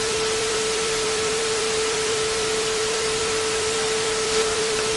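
A single steady tone over an even hiss of static.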